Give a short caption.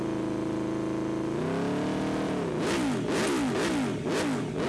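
Aprilia RSV4's V4 engine running through a Fuel Exhausts F1R prototype carbon end can.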